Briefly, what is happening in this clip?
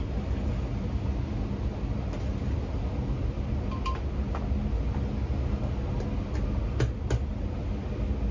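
Steady kitchen hum with scattered clinks of metal cans and containers as ingredients go into a blender jug.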